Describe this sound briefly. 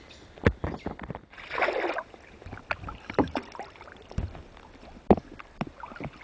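Paddle strokes in river water from a small paddled boat: splashing and dripping.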